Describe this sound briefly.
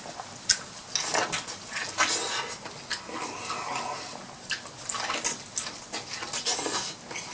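Close-miked eating of corn on the cob: irregular crunchy bites, wet chewing and smacking, with short quieter pauses between bites.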